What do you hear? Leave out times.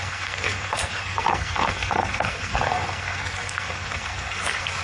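Eating sounds: wooden chopsticks clicking and scraping against a plastic takeout container of rabokki.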